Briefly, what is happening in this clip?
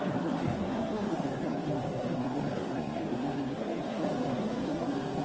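Heavy ocean surf from a hurricane swell.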